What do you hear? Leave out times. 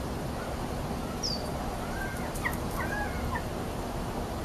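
Gambel's quail calling.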